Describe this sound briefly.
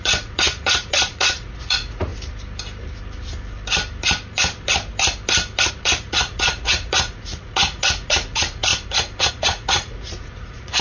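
Emery board filed in quick back-and-forth strokes along the edge of a glass plate, rasping off the excess decoupage napkin and glue.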